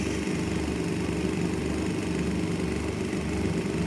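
Hardinge turret lathe running with a steady hum while a rear parting tool cuts a small brass pin off the bar.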